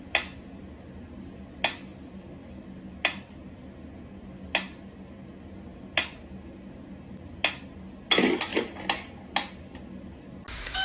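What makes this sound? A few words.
metronome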